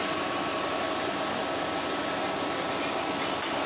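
Steady hum inside a New Flyer XD60 articulated bus standing at a stop, mostly its air-conditioning blowers, with a faint steady whine. A single sharp click about three and a half seconds in.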